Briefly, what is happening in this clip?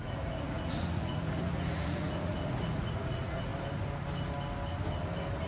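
Steady, high-pitched insect buzz.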